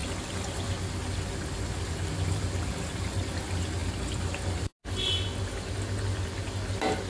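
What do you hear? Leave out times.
Onion bhaji fritters deep-frying in hot oil in a pan: a steady sizzle over a low hum.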